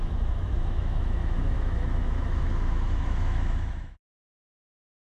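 Loud, steady rumbling noise with most of its weight in the bass, cutting off abruptly to dead silence about four seconds in.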